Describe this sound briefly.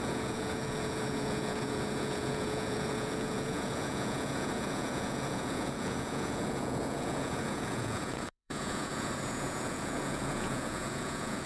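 BD-5J's small turbojet running at taxi power, heard from on board.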